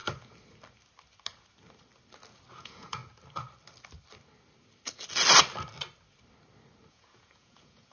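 Plastic binder sheets of trading cards being handled and turned: scattered small clicks and soft rustling, with one loud plastic crinkle about five seconds in that lasts about a second.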